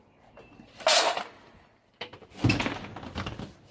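A short loud rattle of dry dog kibble about a second in, then a heavy thump of the green plastic feed bin about two and a half seconds in.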